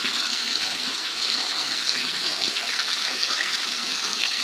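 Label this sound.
stream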